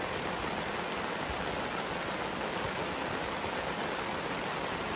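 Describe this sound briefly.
Heavy rain pouring down in a steady, dense hiss.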